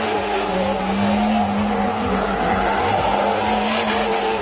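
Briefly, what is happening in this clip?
Side-by-side UTV engine held at high, steady revs while it spins donuts on loose dirt, with the tyres spinning and scrabbling.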